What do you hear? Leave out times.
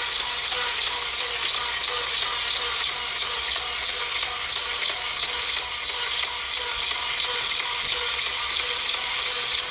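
Battery-operated Fire Man V toy's small motor and plastic gearing whirring with a steady whine and a fast rattling click as the fireman figure climbs the plastic ladder.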